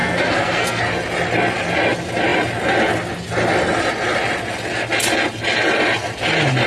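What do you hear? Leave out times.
Gas brazing torch flame hissing as it heats a refrigerant pipe joint on an air-conditioner compressor, with some scraping and a few sharp metal knocks.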